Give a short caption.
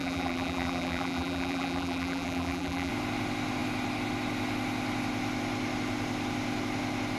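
Farm machinery engines running steadily at constant speed: the tractor and slurry pump of a drag-hose manure spreading setup, a level drone with no revving.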